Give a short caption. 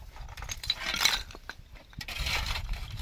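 Shovel blade scraping over stony ground and scooping up broken flat stone.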